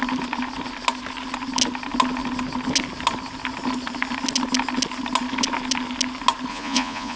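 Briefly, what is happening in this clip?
Mountain bike rolling over a rough, stony gravel track, heard from a camera mounted on the bike: a steady hum with frequent sharp clicks and rattles as stones and bumps jolt the bike.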